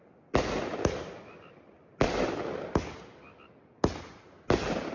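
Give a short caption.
World Class Fireworks 'Piranha' 500-gram firework cake firing shot after shot.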